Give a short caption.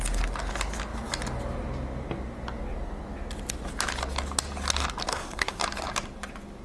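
Glossy sticker sheet being handled and stickers peeled off its backing.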